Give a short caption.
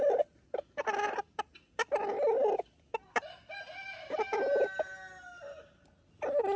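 Rooster crowing repeatedly, with shorter clucking calls between the long crows.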